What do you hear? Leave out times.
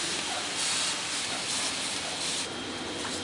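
Sheet-fed offset printing press running and feeding paper from its pile: a steady mechanical clatter and air hiss with a regular pulsing beat.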